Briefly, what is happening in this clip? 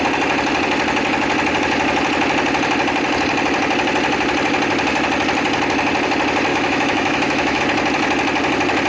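Small engine on a mobile raw-clay brick making machine running steadily under load with a fast, even pulse, driving the machine as soil is pressed into bricks.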